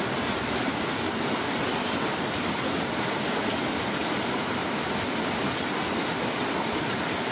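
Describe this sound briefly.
Steady rushing of running water, an even noise that holds at the same level with no breaks.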